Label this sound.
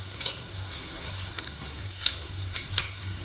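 chewing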